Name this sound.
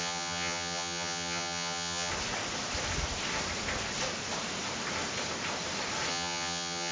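rain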